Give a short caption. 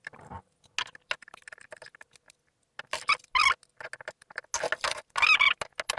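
Short bursts of high squeaky chirping that come and go, with silent gaps between them.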